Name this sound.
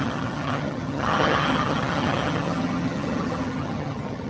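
machinery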